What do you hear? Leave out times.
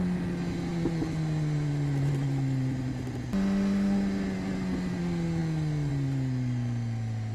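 A sport motorcycle's engine under a hard ride.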